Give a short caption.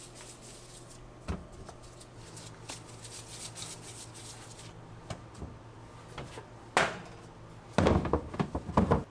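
Kitchen work sounds of hands handling dough and scraping flour across a metal work counter, with scattered knocks and clatters over a steady low appliance hum.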